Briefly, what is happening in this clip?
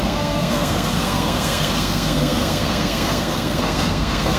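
JCB 3DX backhoe loader's diesel engine running under load as it digs and dumps soil, with a steady whine that comes and goes.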